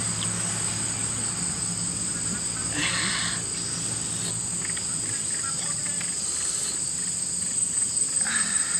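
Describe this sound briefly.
Insects trilling steadily in a high pitch.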